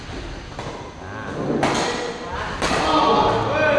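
Badminton racquets striking a shuttlecock during a rally: two sharp hits about a second apart, followed by people's voices in the hall.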